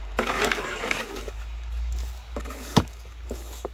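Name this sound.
snow shovel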